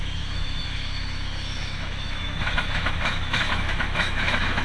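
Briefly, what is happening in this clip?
Electric-hauled passenger train passing close by, led by an ÖBB Taurus locomotive. Under a steady low rumble, the coaches' wheels clatter over rail joints and points.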